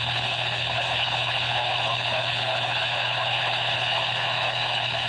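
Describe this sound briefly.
Midland NOAA weather radio putting out steady static hiss through its small speaker, with a low hum under it, as if tuned to a channel with little or no signal.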